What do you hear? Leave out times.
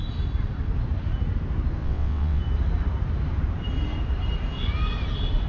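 Birds chirping in short, high calls on and off over a steady low rumble.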